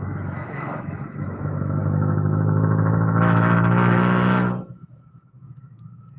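A small engine running, getting louder over a couple of seconds with a hiss on top at its loudest, then falling away abruptly about four and a half seconds in to a low background hum.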